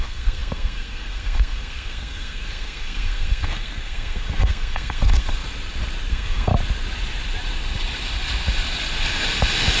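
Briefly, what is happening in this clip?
Low gusty rumble with irregular knocks and clunks of a handheld action camera being carried over lava rock.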